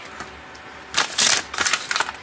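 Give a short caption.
A folded sheet of paper crinkling and rustling as it is handled, in three bouts of sharp crackles.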